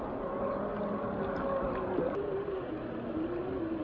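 Electric motor and geared drivetrain of a 1/10-scale RC crawler (Axial SCX10 II with a 540 35-turn brushed motor) whining as it drives through shallow water, the pitch wavering up and down with the throttle, over the wash of the water.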